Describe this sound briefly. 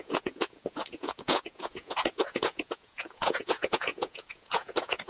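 Close-up crunchy chewing of crispy-coated boneless fried chicken, dense crackles and clicks of the breading breaking between the teeth.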